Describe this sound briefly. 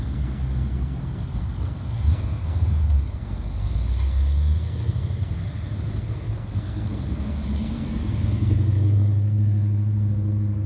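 Classic cars driving slowly past one after another, their engines giving a low rumble.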